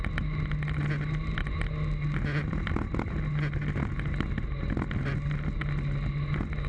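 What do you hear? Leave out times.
Off-road Segway riding along a dirt forest track: a steady low motor hum that steps up and down in pitch as the speed changes, over the rumble of the tyres on the dirt and scattered knocks from bumps.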